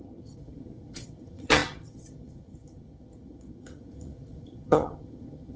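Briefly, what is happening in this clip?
Paper pieces being handled and pressed down on a plastic table cover: soft rustling and rubbing.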